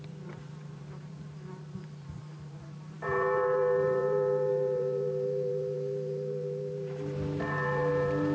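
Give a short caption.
Large bells struck one at a time, ringing to call to prayer and meditation.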